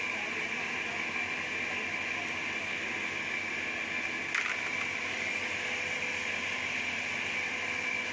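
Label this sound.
machine hum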